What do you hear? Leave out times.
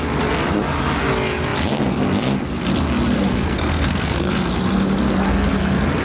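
Datsun 240Z race car's straight-six engine running loudly at a slow roll through the paddock.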